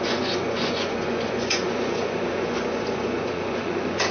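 A kitchen knife cutting a raw chicken breast in half on a countertop, with two sharp clicks about two and a half seconds apart as the blade knocks against the counter, over a steady low hum.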